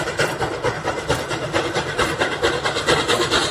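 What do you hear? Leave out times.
Steam locomotive hauling a passenger train at speed, its exhaust beating in fast, even chuffs over the rumble of the train.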